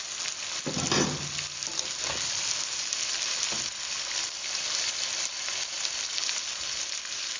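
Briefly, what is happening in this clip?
Sliced onions sizzling in hot oil in a metal pan as they fry toward light brown, stirred with a slotted wooden spatula that knocks and scrapes against the pan a few times.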